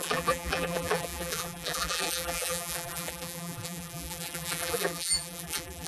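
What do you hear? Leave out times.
Hand tools clinking and clattering against metal and plastic parts.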